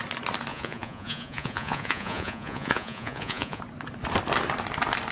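Light handling noise in a small room: many irregular small clicks and crinkles, some a little louder about two and a half and four and a half seconds in.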